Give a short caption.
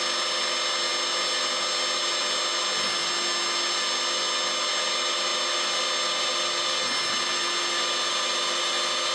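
EMCO E-25 TCM CNC lathe with live tooling running steadily, with a whine of several tones over a hiss.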